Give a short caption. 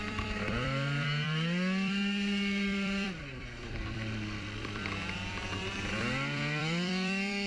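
Tuned Piaggio Zip scooter's 95cc two-stroke kit engine, heard on board, revving hard and dropping back again and again as the throttle opens and closes through the corners.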